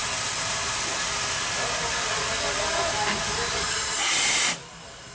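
Steam hissing out at a steam locomotive's cylinders as steam is let in to pressurize the pistons before moving off. A steady loud hiss cuts off sharply nearly five seconds in, then a short blast of hiss comes near the end.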